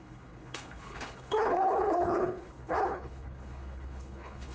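A dog barking: a long, loud bark or quick run of barks about one and a half seconds in, then one short sharp bark about a second later.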